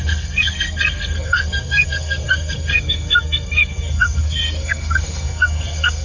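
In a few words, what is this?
bird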